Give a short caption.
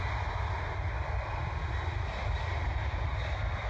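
Qantas twin-engine jet airliner spooling up to takeoff thrust.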